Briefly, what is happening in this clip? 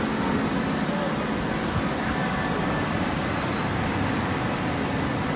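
Automatic horizontal hydraulic baler running, a steady machine hum with several held tones from its motor and hydraulic pump.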